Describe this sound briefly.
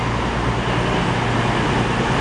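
Diesel passenger train's engines running alongside the platform, a steady low drone that grows slowly louder.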